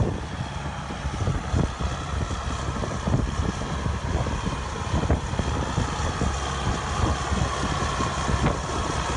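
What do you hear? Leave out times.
John Deere tractor's diesel engine running steadily under load as it pulls a scraper land leveler through loose soil.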